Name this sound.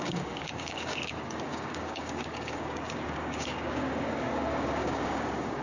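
metal clicks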